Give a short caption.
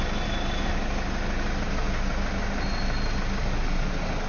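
Toyota Fortuner's engine running steadily as the SUV is moved slowly forward and back, with no clunk from the front suspension: the knock on braking and steering has gone now that the control arm bushes have been replaced.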